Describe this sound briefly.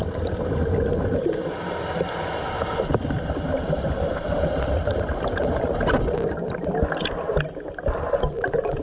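Scuba diver breathing through a regulator underwater.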